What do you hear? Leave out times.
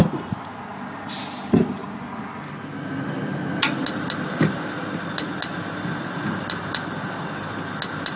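Carver Cascade 2 gas water heater's spark ignition clicking in irregular runs over a low steady hum.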